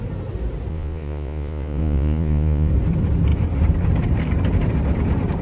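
Rotating car wash brush scrubbing along the side of the car, heard from inside the cabin: a low rumbling swish that grows louder about two seconds in.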